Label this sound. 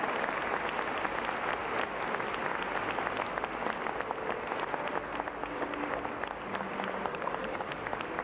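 applause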